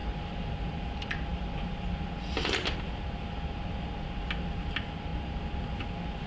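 Hand reamer being worked in a steel plate held in a vise: faint metal ticks and one ringing metal clink about two and a half seconds in, over a steady shop hum with a faint whine.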